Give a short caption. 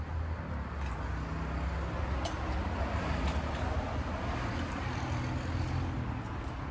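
Outdoor background with a steady low hum.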